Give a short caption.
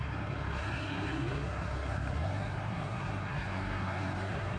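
Kubota DC70 combine harvester's diesel engine starts up and runs steadily at a loud level.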